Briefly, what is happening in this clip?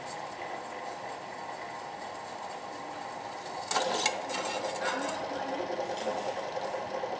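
Electric drill clamped in a lever drill stand running steadily as its bit cuts holes through a metal disc.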